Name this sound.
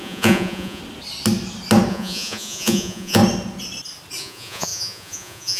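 leather tools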